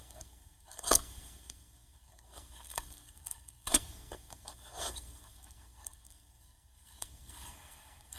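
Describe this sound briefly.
Scissors snipping and scraping through the cardboard top of a salt canister, with a few sharp snips.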